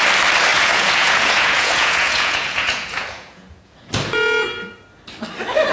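Studio audience applauding, fading out about three seconds in. About a second later comes a short, steady, horn-like toot lasting about a second, then softer audience noise near the end.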